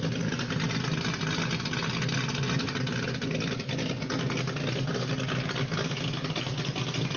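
Pontiac 455 V8 idling steadily through Flowtech headers, an X-pipe and a Pypes Violator exhaust.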